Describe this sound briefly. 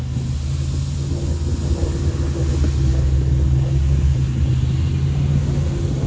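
Snowmobile engine running steadily on the move through snow, its hum swelling and easing a little, with wind noise on the microphone.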